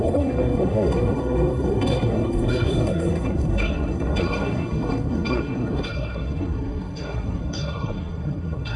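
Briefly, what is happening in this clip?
Railroad cars of a steam train rolling past close by, steel wheels clicking over the rail joints with a steady rumble. High squeals from the wheels come and go throughout.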